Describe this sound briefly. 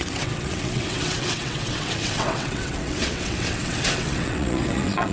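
Fish and knife handled on a wooden chopping block: scattered knocks and scrapes over steady background noise.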